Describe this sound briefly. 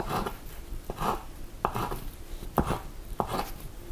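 Kitchen knife chopping hard-boiled egg whites on a wooden cutting board.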